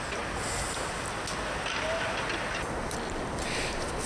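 Steady outdoor city background noise with a few faint clicks and a brief faint chirp about halfway through.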